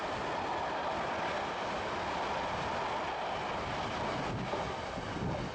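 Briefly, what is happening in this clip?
Loaded flat wagons of a Class 66-hauled freight train rolling past at close range: steady wheel-on-rail noise.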